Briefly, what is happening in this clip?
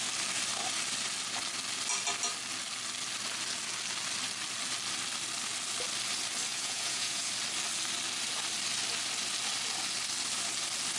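Food frying in a pan: a steady sizzling hiss.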